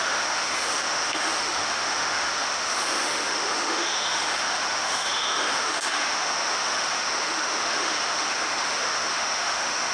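Steady high-pitched drone of forest insects, with two sharp clicks, one about a second in and one near the middle, and a few faint high chirps.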